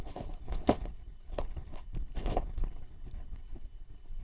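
Plastic Blu-ray cases being handled and shifted, with several short clicks and knocks over a steady low rumble.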